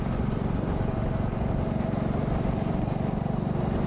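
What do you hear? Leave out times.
Go-kart engine running at speed under load, its pitch drifting a little through the lap, with strong wind and chassis noise on the onboard mount.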